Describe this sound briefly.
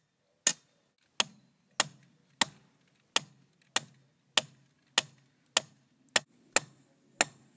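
Hammer blows on a copper earthing rod, driving it into the ground.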